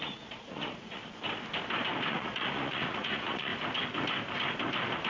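Shipyard din fading in: metal hammering on steel in quick, even strokes, about three a second, over a general clatter that grows louder after a couple of seconds.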